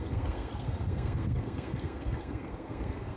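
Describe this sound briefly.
Water poured slowly from a plastic mug into a clear jar of soil, a steady splashing trickle onto the soil.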